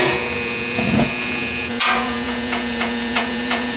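A thermostat clicking and a home furnace switching on. A sharp click comes first, then a low rumble about a second in that settles into a steady hum, with a second click about two seconds in and light ticking over the hum.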